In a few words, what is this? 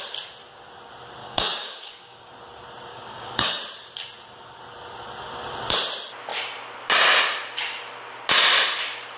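BB revolver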